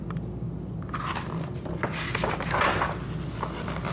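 Paper pages of a picture book being handled and turned: soft rustling with a sharper crackle a little after halfway.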